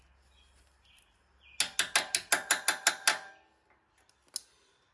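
Quick run of about nine sharp metallic clicks, roughly six a second, lasting a second and a half, then a single click about four and a half seconds in: metal parts of a motorcycle footpeg adapter and its pin being worked into the footpeg mount.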